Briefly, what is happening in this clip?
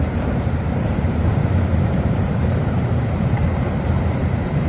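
Water fountain jet arching and splashing into a pond, a steady rushing noise with a heavy low rumble underneath.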